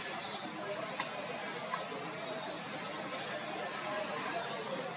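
A bird calling over and over: four short, high chirps, each dipping and then rising in pitch, roughly one to one and a half seconds apart, over a steady outdoor hiss.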